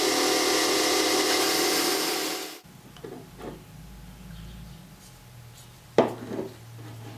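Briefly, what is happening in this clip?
Drill press running with its bit cutting through a steel tomahawk handle plate.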